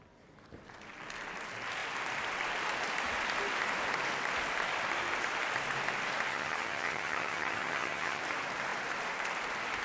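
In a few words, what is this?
audience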